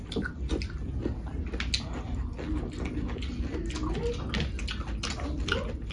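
Close-up eating sounds: wet chewing and lip-smacking, with frequent sharp mouth clicks.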